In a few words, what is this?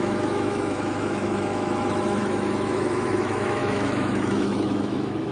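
lawn mower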